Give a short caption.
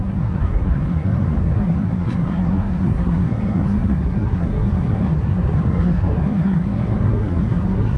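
Steady cabin noise inside an Airbus A380-841 descending on approach: a constant low rumble of airflow and engines through the fuselage, with no changes.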